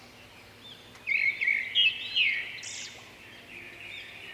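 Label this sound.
bird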